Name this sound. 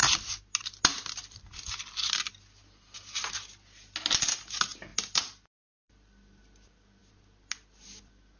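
glass cutter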